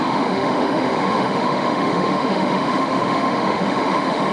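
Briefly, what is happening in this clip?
Lockheed L-188 Electra's Allison 501 turboprop engines and propellers at takeoff power during the takeoff roll, heard from inside the cabin.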